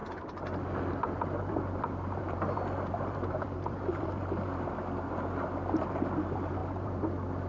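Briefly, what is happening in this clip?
Boat trailer being towed up a ramp.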